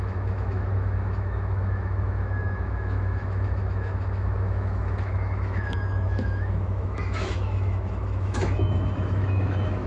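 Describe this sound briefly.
E235-1000 series electric train running, heard from inside the leading car: a steady low hum of running noise with a few sharp clicks from the track.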